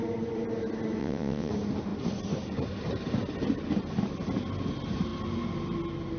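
SNCF Z 6400 electric multiple unit pulling into the platform and slowing. Its motor whine falls in pitch, with a rougher stretch of wheel clatter about two and a half to three and a half seconds in, then a steadier whine near the end.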